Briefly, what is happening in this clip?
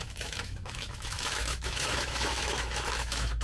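Brown kraft paper crinkling and rustling as a small wrapped package is opened by hand.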